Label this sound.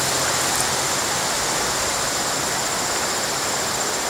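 insects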